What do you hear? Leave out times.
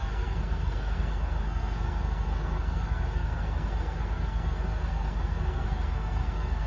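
Mercedes-Benz Actros truck's diesel engine running low and steady, heard from inside the cab.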